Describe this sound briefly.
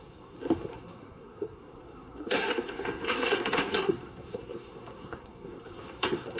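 Hand wiping and scrubbing the plastic door bins of a refrigerator with a cloth.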